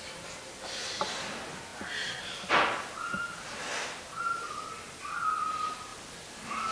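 A man whistling softly: several short whistled notes in the second half, after a few breathy exhales.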